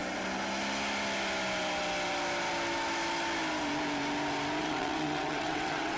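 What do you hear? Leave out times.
Diesel engine of a pulling semi truck running at full throttle while dragging a weight-transfer sled.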